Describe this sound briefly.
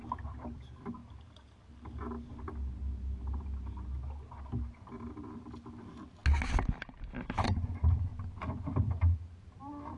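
Steady low wind rumble on the microphone of a bass boat.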